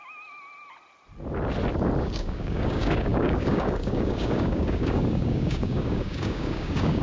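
A faint animal call early on: one note that rises and then wavers for about a second. About a second in, wind buffeting the microphone takes over as the loudest sound, with scattered sharp clicks through it.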